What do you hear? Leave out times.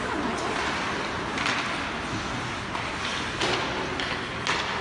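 Ice hockey play in an indoor rink: a steady noisy wash of rink sound, cut by about six sharp clacks of sticks and puck.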